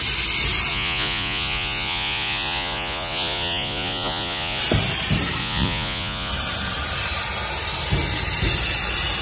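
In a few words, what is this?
workshop tool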